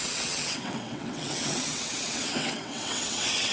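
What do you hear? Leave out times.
Barclay saddle-tank steam locomotive No. 22 hissing loudly with escaping steam in uneven surges.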